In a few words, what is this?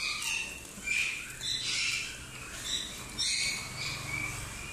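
parrot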